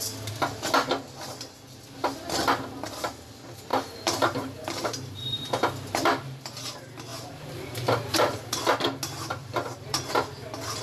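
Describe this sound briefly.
Metal spatula scraping and clacking against a metal kadai as thick chana dal paste, with sugar just added, is stirred and pressed; the strokes come irregularly, some sharp and loud.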